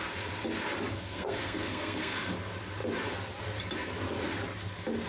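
Wooden spoon stirring chana dal and chopped fenugreek leaves in an aluminium pressure-cooker pot, scraping and knocking against the metal about four times, over a low sizzle of the dal frying in oil.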